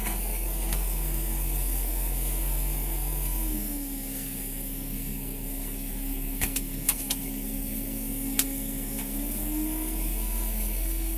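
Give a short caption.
Fishing boat machinery, the engine and the line hauler, running with a steady drone.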